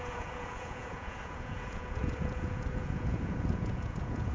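Wind buffeting the microphone, heavier from about two seconds in, over a faint steady whine from the motor of a radio-controlled model boat running on the water.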